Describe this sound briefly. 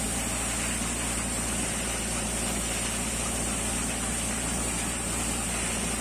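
Tractor-driven Yoddha multicrop thresher running steadily, the tractor engine's hum under the thresher's drum and blower, with a steady high hiss over it.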